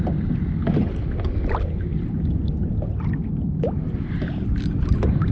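Water lapping against a kayak's hull: many small drips, plinks and splashes over a steady low rumble.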